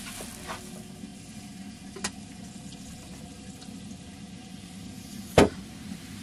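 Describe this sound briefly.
Cooking over an open wood fire: a steady low sizzling hiss from the hot griddle and fire, with scattered crackles and pops from the burning wood.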